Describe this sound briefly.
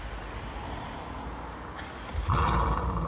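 Sports cars accelerating hard on a street, their engines revving with rising and falling pitch.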